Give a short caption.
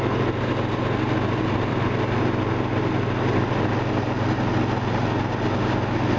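Engine-driven rice thresher running steadily and loudly, a constant low hum with a noisy rush over it as straw and grain pass through the machine.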